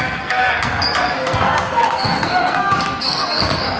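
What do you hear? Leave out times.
Basketball game sound in a gym: a ball dribbled on the hardwood floor, with players and spectators calling and shouting throughout.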